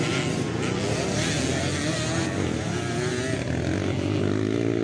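Several dirt bike engines revving at once, their pitches rising and falling and overlapping as the bikes race around the motocross track.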